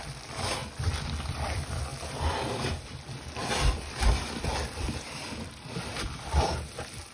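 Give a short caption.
Wooden spatula stirring and turning cooked biryani rice and chicken in a metal pot, with irregular scrapes and soft knocks. The layers are being mixed after their slow steaming on low heat.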